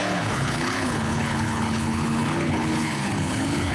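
A monster truck's engine running and revving, its pitch dipping and rising several times with a steady stretch in the middle.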